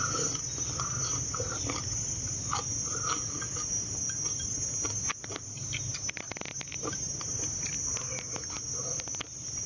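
Steady high-pitched chorus of insects shrilling. Over it, scattered sharp clicks of chopsticks against porcelain rice bowls, bunched together past the middle, and soft eating sounds.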